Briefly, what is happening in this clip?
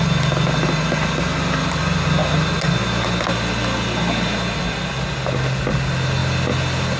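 Camcorder running noise: a steady low hum with a few sharp clicks from handling the camera.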